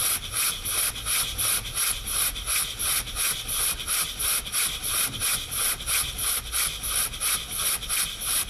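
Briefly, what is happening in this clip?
Scratch-built model marine walking beam engine running on its first test, giving off a fast, even train of hissing exhaust puffs with the clatter of its valve gear. It is breaking in against heavy valve springs, with no paddle wheels or flywheel fitted to even it out.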